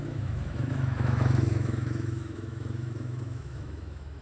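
A small motorcycle passing close by on the wet lane and riding away. Its engine hum swells to its loudest about one and a half seconds in, then fades.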